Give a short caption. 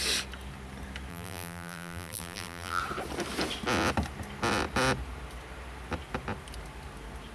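Crimping pliers and plastic heat-shrink butt connectors handled and squeezed onto wires in a harness splice.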